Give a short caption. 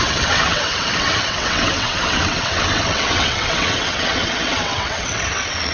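Engine of a wooden long-tail boat running steadily under way, a loud continuous drone with the rush of water and wind.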